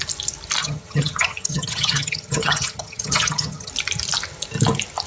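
Bare hands kneading and squeezing raw chicken wings in a wet tomato-and-vinegar marinade in a glass bowl: irregular wet squelches and squishes.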